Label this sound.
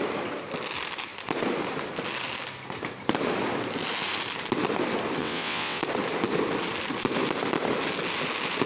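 fireworks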